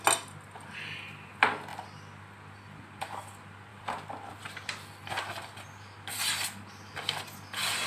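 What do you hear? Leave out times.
Banten knife blade slicing through a hand-held sheet of paper in a sharpness test: a run of short, sharp cutting and paper-rustling sounds at uneven intervals. A steady low hum runs underneath.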